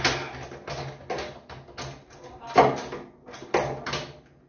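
White plastic (PVC) sink drain fitting being screwed tight by hand: a run of irregular plastic scrapes and clicks, the loudest a little under three seconds in, over a steady low hum.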